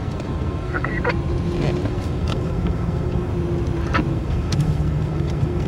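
Steady road and engine noise of a car moving in slow, dense traffic, heard from inside the cabin, with a few light clicks.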